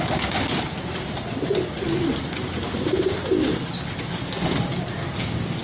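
Domestic pigeons cooing, a few short low coos about two and three seconds in, with light clicks and scratches in between.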